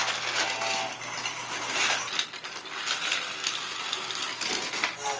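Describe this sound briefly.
Battery-powered VTech Go! Go! Smart Wheels toy train running along its plastic track, its small motor, gears and wheels rattling and clicking. A few short tones from the toy sound now and then.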